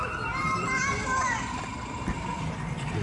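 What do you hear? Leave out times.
Children's voices in a crowd.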